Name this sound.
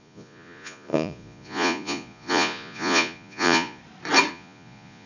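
file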